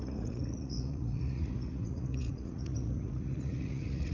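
Insects chirping in a high, wavering trill over a steady low hum.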